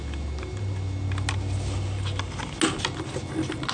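Small plastic clicks and taps from a Transformers Human Alliance Sideswipe toy figure being handled and its parts fitted into place, with one sharper click about three seconds in.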